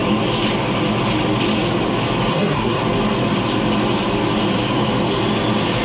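Mazak Variaxis i-800 five-axis machining center running a 25 mm gun drill at 1,273 rpm into a metal block under flood coolant. The result is a steady machining noise with a low hum and the hiss of coolant spray.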